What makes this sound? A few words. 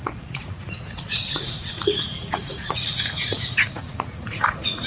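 animal calls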